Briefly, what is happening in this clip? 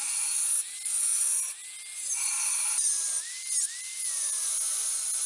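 Angle grinder cutting into a rusty steel car wheel rim. Its motor whine dips in pitch again and again as the disc bites into the metal.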